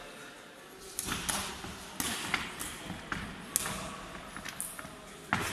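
Boxing gloves landing punches during an exchange in the ring: a string of sharp thuds starting about a second in, the loudest one near the end.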